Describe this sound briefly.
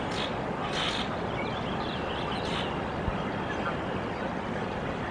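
Canada goose goslings peeping in scattered short, high chirps over a steady outdoor background hiss.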